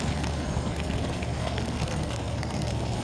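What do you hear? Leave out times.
Heavy rain falling on a city street with traffic running, a steady rush of rain noise throughout.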